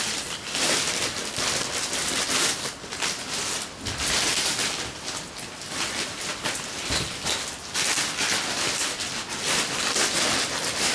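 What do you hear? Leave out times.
A thin plastic carrier bag rustling and crinkling on and off as odds and ends are tipped and dropped into it, with a few sharper knocks of harder items landing.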